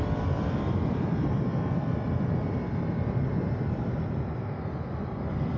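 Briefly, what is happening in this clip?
Motorcycle engine accelerating through the gears, its note climbing and dropping back at each upshift, over a steady rush of wind.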